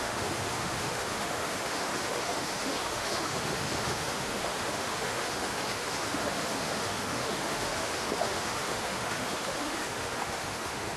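Shallow, rocky forest stream flowing over stones: a steady rush of running water.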